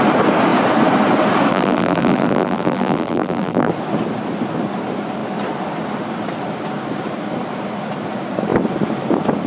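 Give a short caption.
Diesel-hauled passenger train running, heard from an open carriage window.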